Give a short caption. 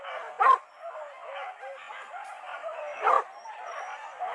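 Several hunting dogs barking and yelping.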